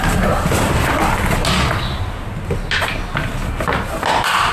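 Handling noise from a child's fabric school backpack being packed: a plastic water bottle pushed into the side mesh pocket, with rustling and a series of short knocks and scrapes, several close together near the end.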